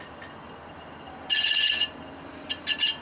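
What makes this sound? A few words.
chirping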